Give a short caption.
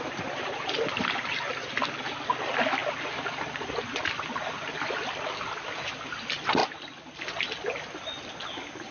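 Shallow jungle creek running and trickling steadily.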